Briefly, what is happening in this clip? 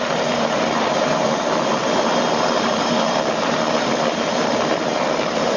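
Helicopter hovering low overhead: steady, loud turbine whine and rotor noise with no change in pitch.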